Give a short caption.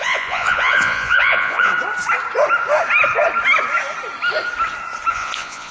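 Dogs yipping and whining.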